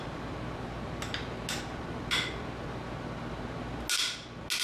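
Sharp metallic cracks from engine bolts being broken loose with a wrench, a few single ones and then the loudest, followed quickly by three more near the end. Each bolt cracks loose as though it were snapping off, which is typical of bolts that were over-torqued.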